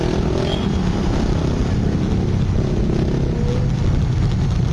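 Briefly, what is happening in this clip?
Motorbike engine running with the surrounding noise of road traffic, heard from a moving motorbike.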